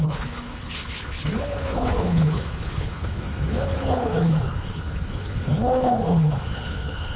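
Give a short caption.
Male lion roaring.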